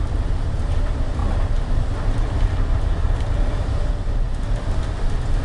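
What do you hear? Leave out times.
Storm wind buffeting the microphone as a loud, steady low rumble, over the rushing wash of heavy seas breaking around a bulk carrier's bow.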